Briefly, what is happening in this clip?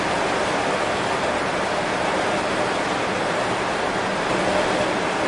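Heavy rain falling on banana leaves, a steady, even hiss with no separate drops standing out.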